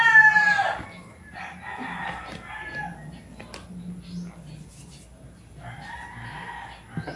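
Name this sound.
rooster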